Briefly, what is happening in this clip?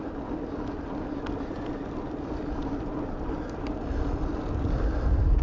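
Bicycle riding over rough, cracked asphalt: tyres rolling with a steady hum and small knocks and rattles from the bumps.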